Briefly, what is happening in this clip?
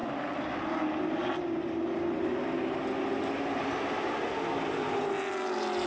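A pack of full-bodied stock cars running laps on a short oval track, their engines loud and continuous. The pitch climbs as the cars come round toward the grandstand.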